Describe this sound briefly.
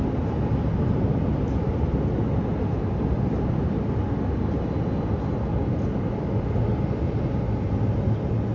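Electric train running, a steady rumble throughout.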